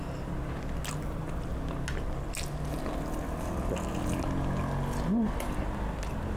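Mukbang eating of crispy pork and fresh vegetables: scattered sharp crunches as they are bitten and chewed. A brief rising tone about five seconds in is the loudest moment.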